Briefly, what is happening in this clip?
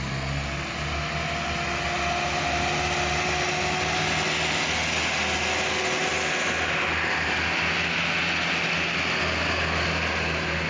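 Diesel trucks loaded with sugarcane passing at full throttle.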